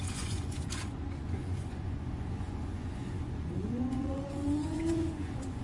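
A steady low rumble, like a vehicle running. About three and a half seconds in, a pitched tone rises and holds for roughly two seconds.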